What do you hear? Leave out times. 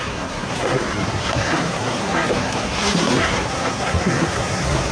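Ocean surge rushing and foaming around a sit-on-top kayak in a narrow rocky gully, with wind buffeting the microphone.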